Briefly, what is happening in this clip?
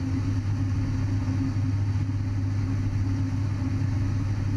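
A Thrush crop-duster's 750 hp Pratt & Whitney turboprop engine and propeller running at a steady cruise, heard from inside the cockpit: a loud, even drone with a strong low hum that does not change.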